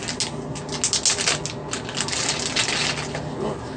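Thin plastic packaging crinkling as it is peeled off a camera battery by hand, with sharp crackles and small clicks. They are densest and loudest in the first second and a half, then thin out into softer rustling.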